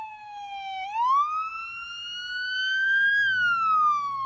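Police car siren in a slow wail: the tone falls, rises over about two seconds, then starts falling again near the end. A low hum joins underneath in the last second or so.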